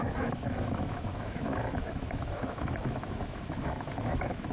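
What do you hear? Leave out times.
Underwater sound picked up by a submerged camera: a muffled low rumble of moving water with many irregular clicks and knocks.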